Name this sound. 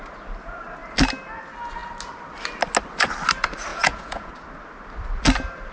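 airsoft rifle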